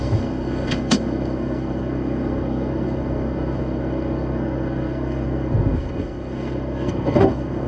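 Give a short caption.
Car engine running steadily, heard from inside the car.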